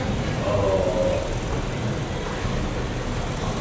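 Steady, even room noise throughout, with a voice speaking briefly from about half a second to one and a half seconds in.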